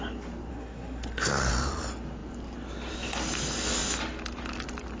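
Close-miked eating sounds: a person chewing a spoonful of coffee dessert with ice cream. There is a short, louder mouth noise about one and a half seconds in, and a longer hissing stretch with a few small clicks around two and a half to three and a half seconds in.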